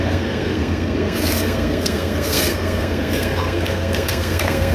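Mukbang eating sounds: a couple of short noisy slurps of japchae glass noodles and a few sharp clicks of chopsticks against the dish, over a steady low room hum.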